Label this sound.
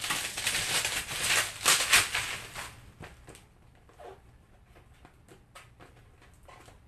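plastic packaging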